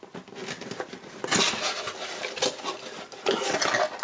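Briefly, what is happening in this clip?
A plain white cardboard box being handled and opened by hand: cardboard rubbing, sliding and knocking against the table, with irregular clicks and scrapes.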